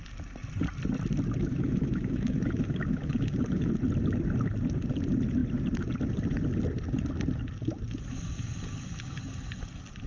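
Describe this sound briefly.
Scuba diver breathing through a regulator underwater.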